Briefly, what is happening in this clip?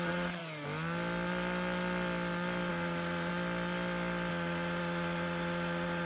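Echo CT24TE 24 cc two-stroke brush cutter engine idling.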